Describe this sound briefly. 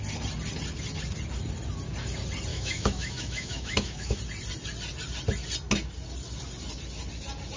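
A large knife slicing through a small tuna on a wooden chopping block: the blade scrapes and rasps through the flesh and along the wood, with scattered sharp knocks of the blade against the block. A steady low hum runs underneath.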